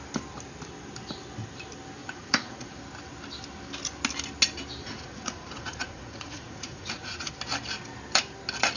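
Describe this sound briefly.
Knife blade scraping and chipping old friction lining off the metal clutch plate of a high-speed sewing machine's clutch motor.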